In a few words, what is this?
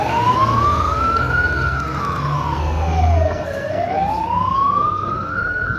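fire engine siren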